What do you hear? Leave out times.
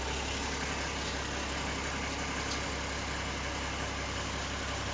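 Pickup truck engine running at low speed, heard from the open tray.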